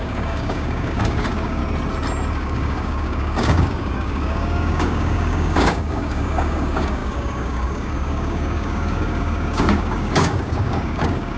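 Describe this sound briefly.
Natural-gas-powered automated side-loader garbage truck working a curb: the engine runs steadily while the hydraulic arm grabs and dumps carts, with several sharp clanks and knocks.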